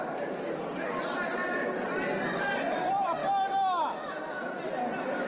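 Many spectators talking and calling out at once in a large echoing hall, with one voice shouting louder, its pitch rising and falling, a little past the middle.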